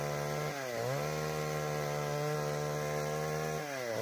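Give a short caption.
Stihl MS 382 two-stroke chainsaw running at high revs while cutting wood.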